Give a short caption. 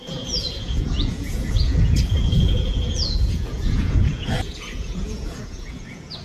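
Songbirds calling across the valley: several held, steady whistled notes and a few quick falling whistles, over a gusting low rumble of wind on the microphone.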